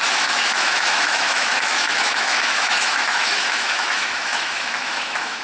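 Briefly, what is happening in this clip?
Audience applauding.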